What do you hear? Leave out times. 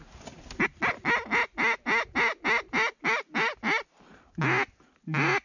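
Duck calls blown by hunters.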